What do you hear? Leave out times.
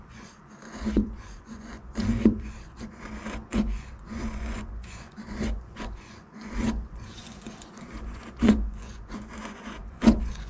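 Folding knife blade carving wood.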